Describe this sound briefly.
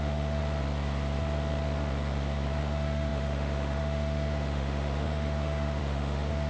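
Steady drone of a helicopter in flight, heard from on board: a deep, unchanging rotor and engine drone with one constant whine above it and a hiss over the top.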